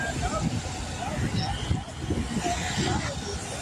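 Street ambience: road traffic and indistinct voices, under a heavy, uneven low rumble on the microphone.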